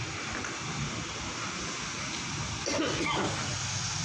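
A short burst of a person's voice about three seconds in, over a steady background hiss.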